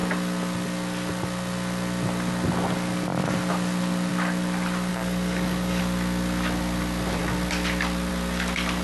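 Steady electrical mains hum in the recording, with a few faint short clicks about a third of the way in and again near the end.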